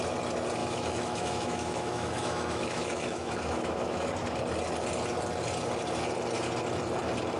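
Portable DC metal disintegrator spark-eroding the cap of an aluminum rivet, its electrode arcing on the metal under the servo-fed head. A steady, loud buzzing hum with a rough, noisy edge.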